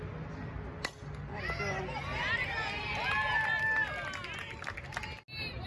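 A softball bat hitting a pitched ball with one sharp crack about a second in, followed by several high voices cheering and yelling over each other for about three seconds.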